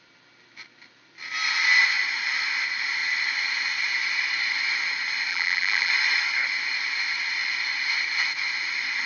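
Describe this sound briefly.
Steady static hiss from an IFR FM/AM-1200 service monitor's receiver speaker. The monitor is tuned to an FM broadcast station but is out of lock, so only noise comes through.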